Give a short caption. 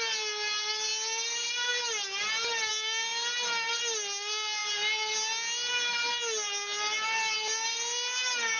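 Small two-stroke model engine of a control-line combat airplane running at full speed, a high whine whose pitch rises and falls with each lap as the plane circles on its lines.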